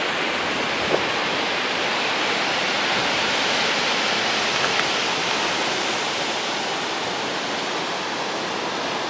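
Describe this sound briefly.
Ocean surf and wind on the shore.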